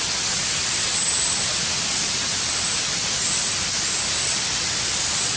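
Steady outdoor background hiss, with faint, short, high-pitched peeps coming and going above it.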